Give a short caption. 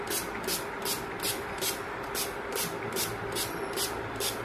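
Handheld hair dryer running steadily, a rushing blow of air with a low motor hum, blowing over wet poured acrylic paint.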